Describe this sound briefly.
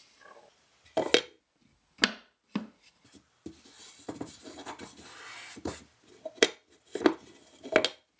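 Plywood birdhouse panels handled and fitted together by hand: wood sliding and rubbing against wood, with scattered light knocks and taps as the pieces are set in place.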